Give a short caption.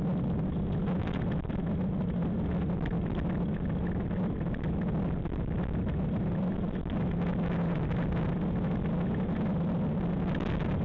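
Class 5 land yacht rolling fast over hard flat ground, its wheels and frame giving a loud, steady rumble with a constant low hum and frequent small clicks, mixed with wind buffeting the microphone.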